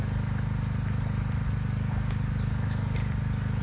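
A steady, low mechanical hum like a running engine, with a fast, even throb, and birds chirping faintly over it about two to three seconds in.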